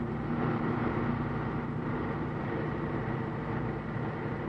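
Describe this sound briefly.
Car engine running and growing louder.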